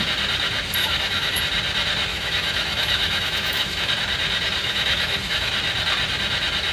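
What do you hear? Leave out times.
SB7 spirit box sweeping radio frequencies: a steady hissing static.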